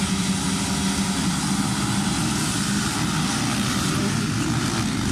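A full start gate of motocross bikes, their engines held revving on the line, then the whole field accelerating away together about two seconds in: a dense, loud mass of engines.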